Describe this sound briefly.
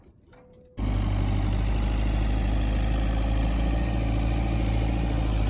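Forklift engine running steadily under load.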